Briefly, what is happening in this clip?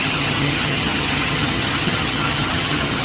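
Tipper semi-trailer truck running with a steady hum while its tipping body is raised hydraulically.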